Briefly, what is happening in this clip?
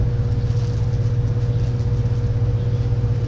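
A steady low hum with one constant, higher tone held through it, and faint scattered ticks and clicks.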